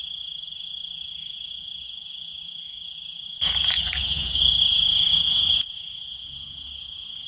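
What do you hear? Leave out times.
Crickets chirping in a dense chorus at night: a steady high trill with faster, pulsing chirps on top.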